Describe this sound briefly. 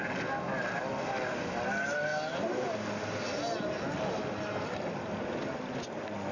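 Jet ski engines running at speed on the water, their pitch rising and falling as the machines race and turn, with indistinct voices mixed in.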